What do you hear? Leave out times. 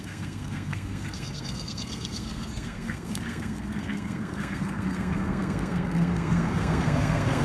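Road traffic.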